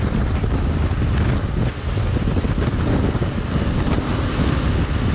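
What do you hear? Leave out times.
Heavy wind rush and buffeting on the camera microphone of a Kawasaki KLR 650 at road speed, with the bike's single-cylinder engine running steadily underneath.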